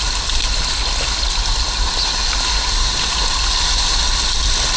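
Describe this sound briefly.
River current rushing and gurgling around an inflatable kayak: a steady watery hiss with a low rumble beneath it.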